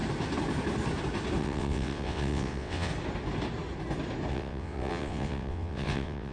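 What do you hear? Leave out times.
A Sydney Trains Waratah electric train running past the platform.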